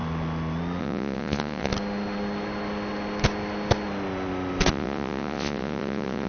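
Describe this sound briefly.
Electric brushless motor and propeller of a small FPV model plane, a steady hum heard over the analogue 5.8 GHz video link's audio.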